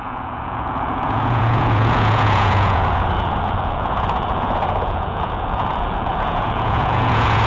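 East Coast InterCity 125 HST passing at speed: a loud rush of wheels and air, with the deep drone of a Class 43 diesel power car's engine swelling as the leading power car goes by about two seconds in, and again as the rear power car passes near the end.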